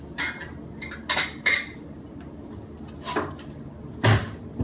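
Kitchen containers and utensils being handled on a countertop: about half a dozen separate clinks and knocks. The loudest is a heavy knock with a dull thump about four seconds in, and another knock comes just before the end.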